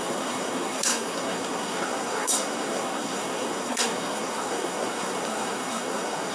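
Steady trickle of water from an AquaClear aquarium filter, with a faint hum. Three sharp clicks about a second and a half apart, the middle one softer, as the tank's LED light is switched from white to blue.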